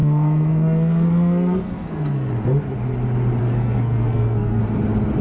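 Turbocharged car engine accelerating hard, its revs climbing steadily for about two seconds, then dropping away, with a brief sharp noise near two and a half seconds in, before running on steadily at lower revs.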